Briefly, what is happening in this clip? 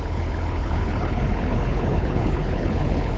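Diesel farm tractor engine running steadily at work. Its level swells and eases.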